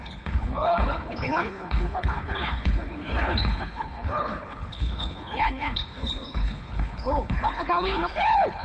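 Basketball being dribbled on a sports-hall floor during a game, repeated thuds echoing in the hall, with short high squeaks of sneakers on the court and players calling out. Near the end someone exclaims "oh my god".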